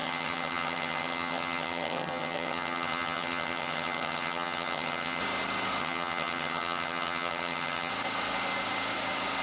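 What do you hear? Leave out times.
Small portable petrol generator engine running steadily as its fuel supply is switched from LPG back to gasoline, the engine keeping going through the changeover.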